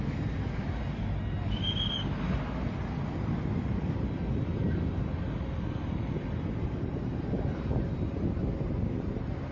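Wind buffeting the microphone as a steady low rumble, with one brief high tone about a second in.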